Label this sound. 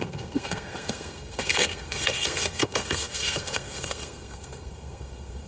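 lottery ticket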